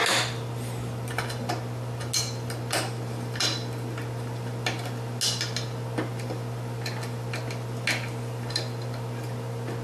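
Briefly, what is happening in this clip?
Small metal screws and a screwdriver clicking and rattling against the radiator and case top as a Swiftech H220 radiator is screwed in.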